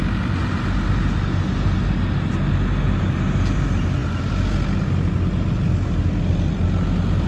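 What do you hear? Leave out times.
Diesel tractor engines running steadily while working to pull out a loaded grain trailer stuck in soft, wet field soil.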